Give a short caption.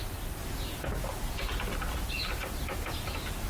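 Clear plastic clamshell packaging being handled and opened, with scattered light crackles and clicks as the new rubber grips are taken out of it.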